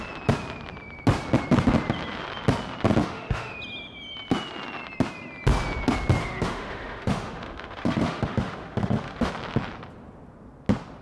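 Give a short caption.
Aerial firework shells bursting in a dense barrage.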